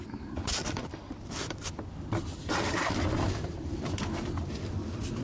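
Handling noise: a few sharp clicks and knocks, then a stretch of softer scraping and rustling, as suspension parts, brake lines or the camera are handled.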